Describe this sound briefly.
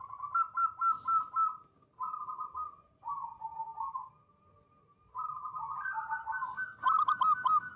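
Zebra dove (perkutut) singing.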